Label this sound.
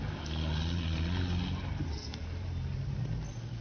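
car engine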